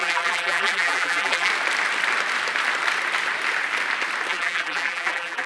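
Audience applauding, a dense, steady clapping that begins to die away near the end.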